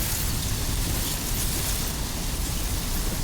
Soundscapes > Nature
Reed & Moped
unedited, reed, wind, raw, field-recording